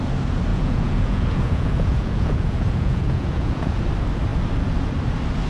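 Steady low rumble of downtown city traffic mixed with wind buffeting the microphone, with no pauses or distinct events.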